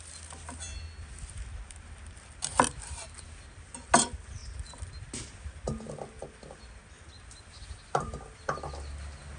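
Garlic bulb being broken into cloves and peeled by hand on a wooden cutting board: sharp snaps and knocks, the loudest about two and a half and three and a half seconds in, with the rustle of papery skins between.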